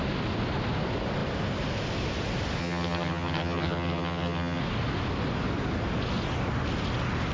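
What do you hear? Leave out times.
Wind rushing over a flying wingsuit pilot's camera microphone.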